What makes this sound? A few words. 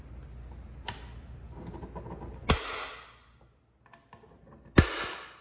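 center punch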